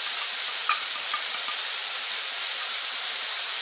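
Onions, tomatoes and fenugreek leaves frying in oil in a metal kadai, a steady high sizzle. A sharp click about half a second in and a fainter one shortly after.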